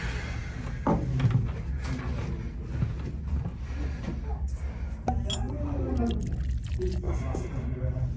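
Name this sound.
glass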